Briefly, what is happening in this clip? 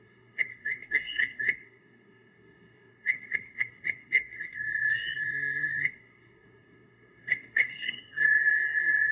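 Male cockatiel whistling a repeated tune: a quick run of short rising notes.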